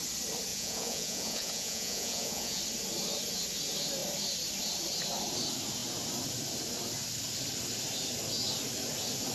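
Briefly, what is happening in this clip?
Outdoor ambience: a steady high hiss with faint, indistinct distant voices.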